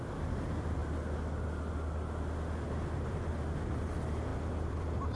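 Steady wind rush and road noise of a Honda Monkey 125 motorcycle being ridden through a bend, its engine running underneath as a low steady hum.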